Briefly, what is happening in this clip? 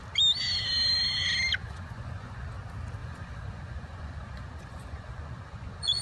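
Ring-billed gulls calling over food.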